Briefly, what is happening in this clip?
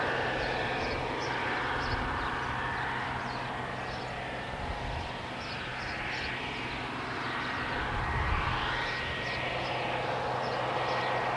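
Deutz-Fahr Power Liner Climber combine harvester running steadily while harvesting, a low engine hum and machinery clatter.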